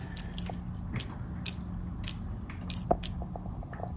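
A dozen or so light, scattered clicks and taps as small clear plastic cases of Mexican jumping beans are handled on a wooden table.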